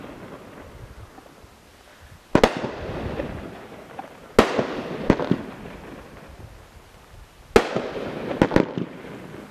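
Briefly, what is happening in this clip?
Alien Brand 'Erupting Volcano' firework cake firing.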